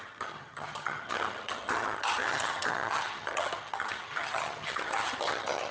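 Table tennis rally: the ball clicking sharply off the bats and the table in quick alternation, about two or three hits a second.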